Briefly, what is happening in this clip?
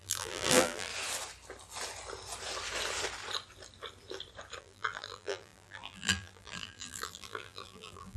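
Corn chips dipped in cheese sauce being bitten and chewed close to the microphone: runs of crisp crunches with chewing in between.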